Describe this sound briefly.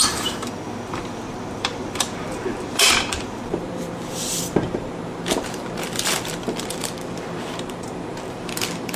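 Hands at work making macarons: scattered taps, clicks and rustling over a steady hum.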